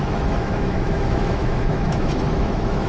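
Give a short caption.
Steady drone inside a lorry's cab cruising at motorway speed: engine, tyre and wind noise.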